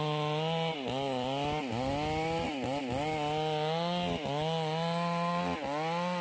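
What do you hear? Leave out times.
Two-stroke chainsaw cutting into a large tree trunk at full throttle.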